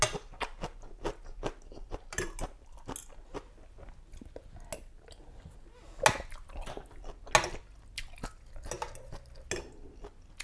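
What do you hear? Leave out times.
Close-miked eating.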